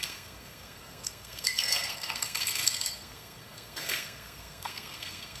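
Ice cubes dropped into a glass mixing glass, clinking and ringing about one and a half seconds in, followed by a bar spoon starting to stir the ice with light, faint clinks near the end.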